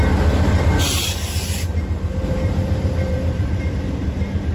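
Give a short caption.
CSX GE diesel freight locomotives approaching and passing, a steady low engine drone.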